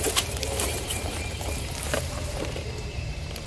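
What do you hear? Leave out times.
Electric RC rock crawler clawing up boulders: short bursts of motor and gear whine as the throttle is worked, with tyres scraping and clicking on rock.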